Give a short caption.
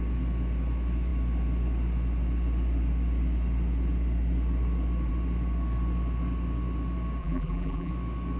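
Steady low rumble of a passenger train running, heard from inside the carriage.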